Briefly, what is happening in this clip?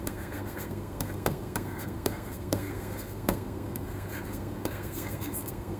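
Stylus writing on a tablet screen: scattered light taps and scratches as handwriting is entered, over a faint steady hum.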